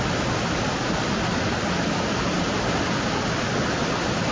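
Small waterfall spilling over stepped rock ledges: a steady rush of falling water.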